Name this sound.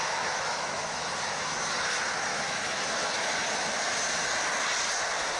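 jet engine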